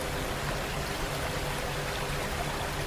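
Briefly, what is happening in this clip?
Rain ambience: a steady, even wash of falling rain, with a few faint steady low tones beneath it.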